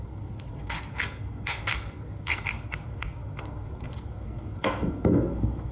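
Small sharp metallic clicks and taps as a spring guide and spring are pushed into an airsoft V3 gearbox with a screwdriver, several in quick succession. Near the end come two heavier knocks, the last the loudest, as the metal gearbox shell is handled.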